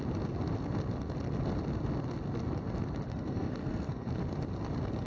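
Helicopter in flight, heard from inside the cabin: a steady, loud rush of rotor and engine noise mixed with wind on the microphone.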